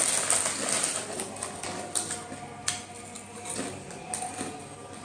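Foil potato-chip packet crinkling loudly as a hand reaches into it, then scattered crisp clicks and crunches of potato chips being eaten, fading through the rest.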